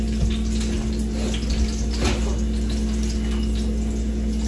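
Salmon fillets sizzling steadily in a skillet, with a couple of faint knocks near the end.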